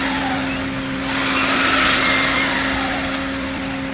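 Thin wooden strips rubbing and sliding against a wooden door frame as they are pressed into place by hand, a soft swell of rubbing noise peaking about halfway through, over a steady low hum.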